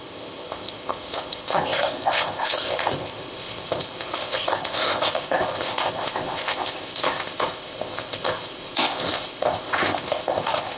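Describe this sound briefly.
Wooden spoon stirring thick croquette béchamel in a stainless steel pot, with irregular knocks and scrapes against the pot and sticky squelches from the dough.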